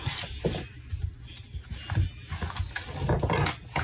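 A deck of tarot cards being shuffled by hand: a series of short papery rustles and taps, the loudest near the end.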